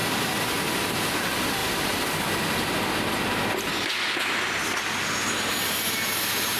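Bonnell spring assembly machine running: a steady, dense mechanical clatter and hiss, with a few sharp metallic clicks about halfway through.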